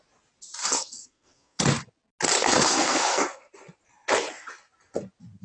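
Scattered crackling and rustling from a call participant's microphone being handled. There is a sharp knock about one and a half seconds in, then a rustling scrape lasting about a second, and a few smaller crackles after it.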